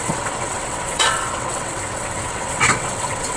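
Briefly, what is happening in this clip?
Steady faint sizzle of spinach and potatoes cooking in a steel pot, with a few light metallic clinks.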